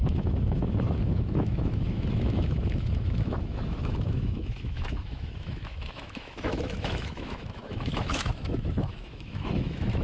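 Mountain bike riding fast down a dry dirt trail: heavy wind buffeting on the microphone over tyre noise, with the bike rattling and knocking over bumps, and a sharper clatter about eight seconds in.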